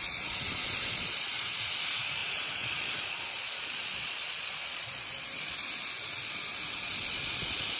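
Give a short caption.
Cutting-oil coolant spraying from the lathe's flexible nozzle onto a spinning stainless steel rifle barrel while the tool turns the tenon: a steady, loud hiss that cuts in abruptly as the oil is switched on.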